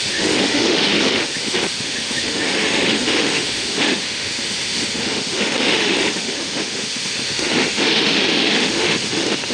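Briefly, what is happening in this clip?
Gusty wind rustling and buffeting, rising in several irregular surges over a steady rushing noise.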